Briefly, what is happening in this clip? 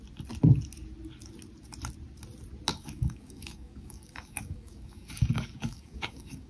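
Sticky bread dough being squeezed, pulled and torn by hand in a plastic bowl as butter is worked in.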